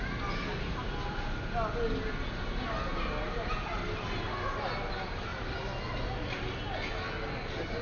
新大慶黃昏市場, Taichung City - walking in the Evening market
walking in the Evening market, Traffic sound